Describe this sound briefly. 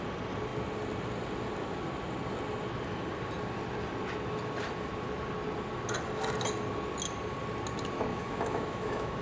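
Gas welding torch flame hissing steadily while brazing a copper tube to a steel pipe.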